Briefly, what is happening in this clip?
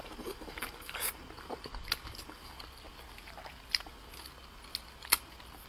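Close-miked chewing of soft, saucy braised pork dumpling: wet mouth smacks and sticky clicks scattered throughout.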